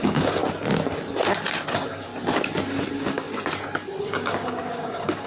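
Cardboard packaging box handled and opened by hand: irregular clicks, taps and rustles of the cardboard flaps and insert, with a few sharper knocks in the first two seconds.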